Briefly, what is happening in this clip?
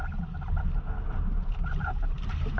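Motorized outrigger boat running at sea: a steady low engine rumble with a wavering higher whine over it, and water rushing along the hull. A few sharp knocks come from gear against the boat.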